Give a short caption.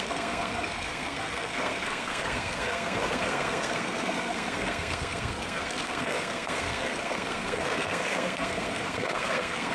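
Shallow stream running and trickling, a steady rush of water with a few light clicks scattered through.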